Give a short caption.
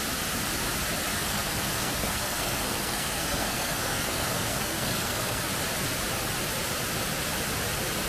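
Steady rush of water at a man-made canal waterfall: water spilling over a ledge and falling as a curtain into churning white water.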